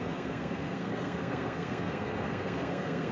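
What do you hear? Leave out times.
NJ Transit commuter train of Multilevel coaches with an ALP-45DP locomotive running on diesel, moving past the platform.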